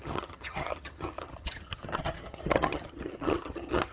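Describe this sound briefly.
Close-up crunching of a block of ice dusted with matcha powder being bitten and chewed. Dense, continuous crisp cracks and crunches, bite after bite.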